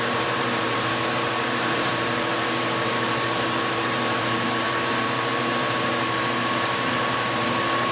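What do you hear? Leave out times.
Steady whooshing hum of a running motor.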